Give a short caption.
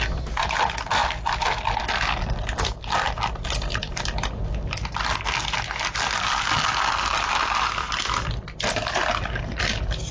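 Plastic wrapping crinkling and rustling as a microphone is unwrapped and taken out of its cardboard box: a dense run of crackles and small clicks with a few short pauses.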